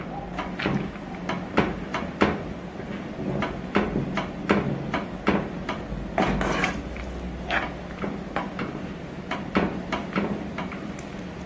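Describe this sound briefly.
Metal spoon stirring thick cornmeal porridge in a metal pot, scraping and knocking against the pot in quick, irregular strokes.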